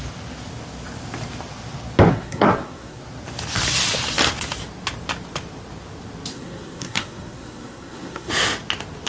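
Two sharp knocks of a ceramic mug being set down on a wooden window ledge, then light clicks and brief rustles of a plastic blister pack of batteries being picked up and handled.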